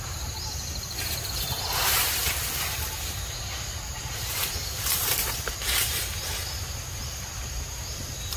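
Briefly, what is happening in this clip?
Outdoor ambience: a steady low rumble with scattered crackles and snaps of dry leaves and twigs as monkeys move through cut branches and leaf litter, plus a few faint high chirps.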